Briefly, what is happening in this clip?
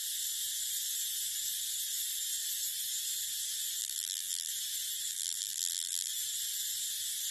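Steady high-pitched insect chorus, an unbroken shrill drone.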